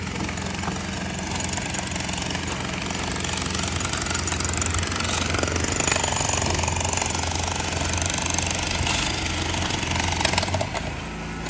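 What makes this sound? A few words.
jackhammer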